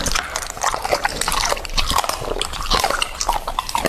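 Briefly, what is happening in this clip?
Rottweiler chewing and crunching raw chicken, a dense run of wet crunches and jaw smacks.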